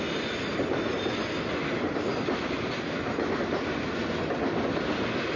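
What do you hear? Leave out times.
Freight cars rolling past at a steady speed, their steel wheels clacking rhythmically on the rails.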